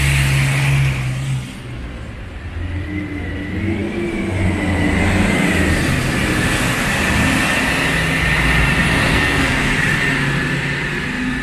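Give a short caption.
Road traffic on a wet street.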